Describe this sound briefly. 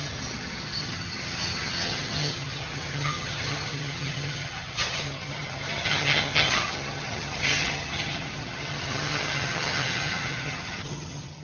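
Road traffic with trucks and other vehicles passing, engines running and rising and falling in loudness.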